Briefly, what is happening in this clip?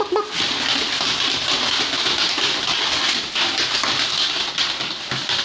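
Young ferrets at play, scrabbling around and into a corrugated plastic tube.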